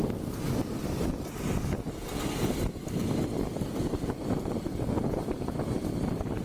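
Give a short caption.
Motorcycle riding along: a steady engine rumble mixed with wind buffeting the microphone.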